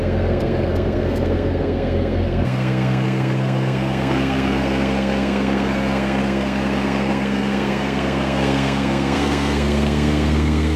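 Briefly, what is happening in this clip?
Audi A4 1.8 turbo four-cylinder engine under full load on a chassis dyno.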